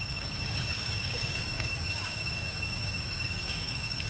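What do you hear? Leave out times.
Steady, high-pitched insect drone of several even tones held without a break over a low rumble.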